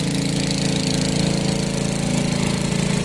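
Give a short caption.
Pressure washer engine running steadily while a rotary surface cleaner hisses as it jets water over concrete.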